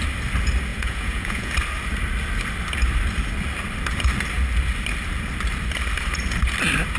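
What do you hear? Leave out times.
Speed skate blades scraping the ice as the skater strokes.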